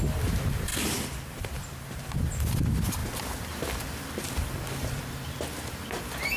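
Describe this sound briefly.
A car door opening and thudding shut.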